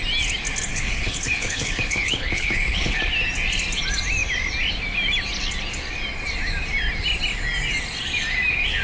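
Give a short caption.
Many small birds chirping and twittering together, a dense chorus of quick high chirps without a break.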